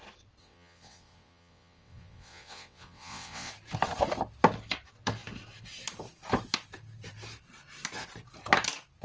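Paper and card being handled and pressed down by hand: after a short quiet start, a run of rustling and scraping with a few sharp taps as fingers rub down box edges stuck with double-sided tape.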